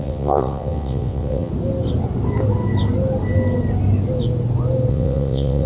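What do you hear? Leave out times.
Outdoor ambience.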